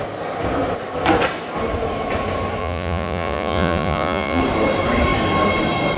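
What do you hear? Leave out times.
BART subway train pulling into an underground station and braking.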